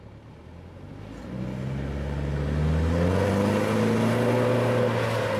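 Mitsubishi Fuso light truck's diesel engine revving hard under load as it drives through deep mud, rising in pitch from about one and a half seconds in and then held high.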